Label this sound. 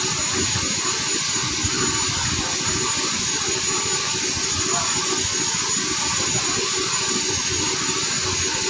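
motor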